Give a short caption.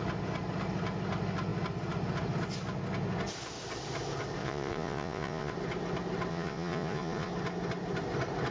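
An MLW MX636 diesel-electric freight locomotive with an ALCO V16 engine runs past under power.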